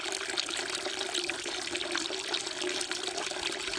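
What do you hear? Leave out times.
Water pouring steadily in a thin stream from a carved stone spout into a full stone basin, splashing without pause.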